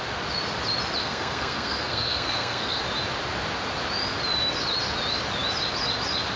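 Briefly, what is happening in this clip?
Steady rushing water noise from rain and running water in a wet forest.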